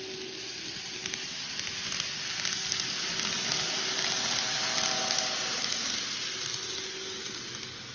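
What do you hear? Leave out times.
KATO N gauge model of a JR Shikoku N2000 series train running on TOMIX superelevated curved track: a steady rolling hiss of small metal wheels on the rails with a faint whine.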